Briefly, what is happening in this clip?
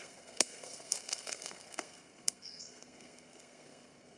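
Scattered sharp clicks and crackles in a quiet forest.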